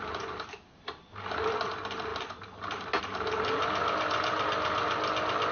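Singer 766 electric sewing machine stitching in three runs, stopping briefly twice, with a sharp click about two and a half seconds in before a steady final run that cuts off at the end: a back tack being sewn, forward, in reverse, then forward again.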